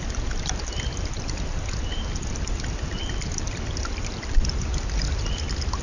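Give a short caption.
Water running and trickling steadily through a beaver dam of sticks and mud.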